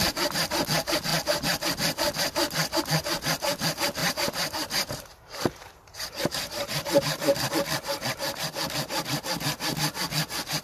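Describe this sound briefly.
Hand saw cutting through a barked wooden pole with rapid, steady back-and-forth strokes.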